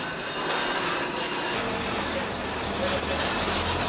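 Street noise with a motor vehicle engine running, its low rumble coming in about halfway through and growing louder toward the end.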